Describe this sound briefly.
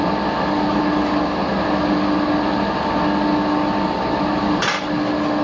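Steady hum of a running workshop machine motor, with an even pulsing in its tone.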